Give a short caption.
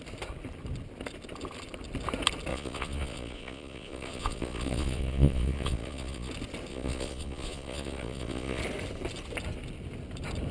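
Mountain bike riding down a rocky dirt and slickrock trail.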